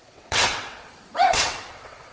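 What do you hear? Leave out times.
A ground-launched firework, of the roman-candle or comet kind, firing shot after shot into the air.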